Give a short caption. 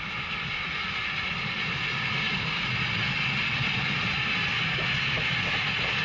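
Steam locomotive hauling coaches draws near and passes close by, its sound building steadily from faint to loud.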